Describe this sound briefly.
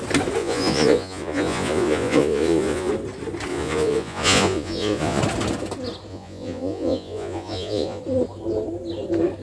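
Domestic pigeons of the Ödemiş dolapçı breed cooing in a small loft, several low overlapping coos throughout.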